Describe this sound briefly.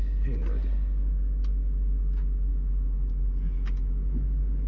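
Subaru interior: a few clicks and knocks.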